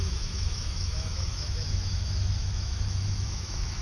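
Steady insect chirring from crickets or similar insects, an even hiss over a low steady rumble.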